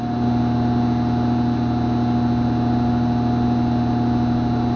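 Steady low electrical hum with a faint high whine above it.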